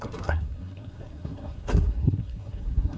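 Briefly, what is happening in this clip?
Boat on open water: a low steady hum with water slapping against the hull and several sharp knocks.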